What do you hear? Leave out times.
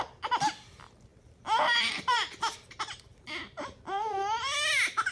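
A baby's high-pitched squeals and cries in several short bursts.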